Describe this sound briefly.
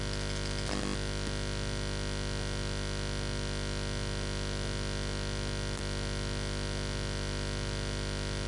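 Steady electrical mains hum with many overtones, unchanging throughout.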